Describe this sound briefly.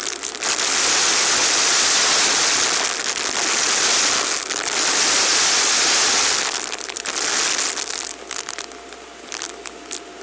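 Vacuum cleaner hose nozzle sucking up a heap of sequins and confetti from a hard floor: loud steady suction with the pieces crackling and rattling up the hose.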